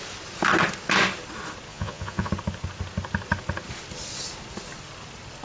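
Clear acrylic stamp block tapped onto a plastic-cased ink pad to ink a rubber stamp: two sharper knocks about half a second in, then a run of quick, faint taps for about two seconds.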